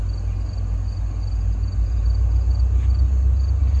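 Low rumble of a diesel train approaching a grade crossing, growing louder about two seconds in. Over it, the crossing's warning bell dings faintly about three times a second.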